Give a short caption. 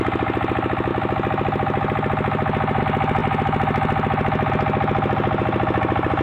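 Horizontal single-cylinder diesel engine running steadily with a fast, even firing beat, belt-driving a flour mill.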